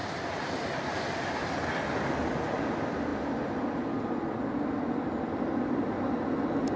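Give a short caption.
Class 230 D-Train, a converted London Underground D78 unit with Ford diesel engines, approaching along a curve into the platform and growing steadily louder.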